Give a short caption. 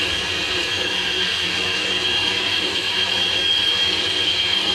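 Shimano Plays 3000 electric fishing reel's motor winding braided line onto its spool: a steady high whine that holds level throughout.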